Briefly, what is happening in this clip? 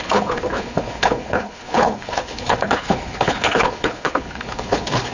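Irregular clicks, clinks and knocks of hand tools and metal engine parts as the valve cover and its related components come off an inline-six engine.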